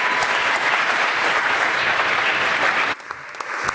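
Audience applauding, a dense steady clatter of many hands clapping. About three seconds in it drops off suddenly, then comes back thinner and builds up again.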